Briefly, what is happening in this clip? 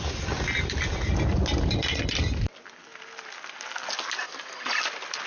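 Burning aerosol spray cans: a hissing, crackling jet of flame with many sharp pops.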